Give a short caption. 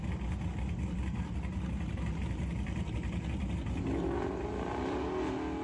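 Twin-turbocharged 2019 Ford Mustang GT's 5.0 V8 doing a burnout: the engine revs hard.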